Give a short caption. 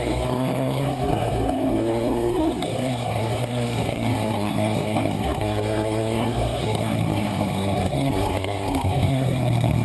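Supermoto motorcycle engine heard from on board, revving hard and dropping back again and again as the rider accelerates, shifts and brakes through the corners.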